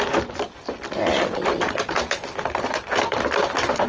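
Cutting into a toy's cardboard-and-plastic packaging: an irregular run of sharp snips and clicks.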